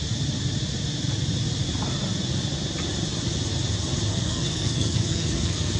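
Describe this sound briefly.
Steady high-pitched buzzing drone of cicadas, over a low rumble.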